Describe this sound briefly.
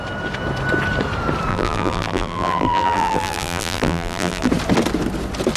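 A siren wailing: one slow rise.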